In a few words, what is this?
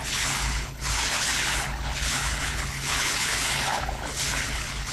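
cleaning paste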